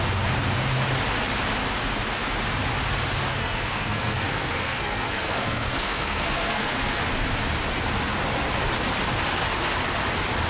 Street Scene - After The Rain - Moderate Traffic & Wet Road
Recorded with a - Zoom 4n pro - (during and) after the rain in the middle of the city.
cars, city, field-recording, rain, road, street, traffic